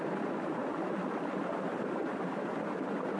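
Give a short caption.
Steady rush of stream water flowing around and over a hydraulic ram pump, with a few faint knocks.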